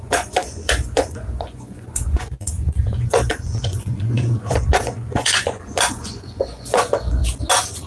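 Fingers pressing and patting cooked lentil paste flat on a plate, with about a dozen irregular light clicks and taps against the plate.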